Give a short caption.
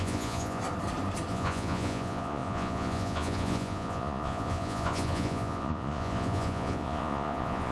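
Comeng A Class tram running along its tracks, heard from the driver's cab. There is a steady running hum with a few constant whining tones, and frequent irregular clicks and knocks from the wheels on the rails.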